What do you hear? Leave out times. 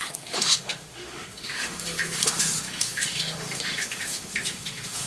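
Metal tongs clicking against a stainless steel pan and kitchen scissors snipping through crispy deep-fried squid, a run of short sharp clicks and crunches.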